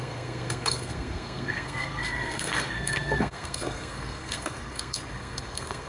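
A rooster crowing once, a long call about one and a half seconds in, with a few sharp clicks around it.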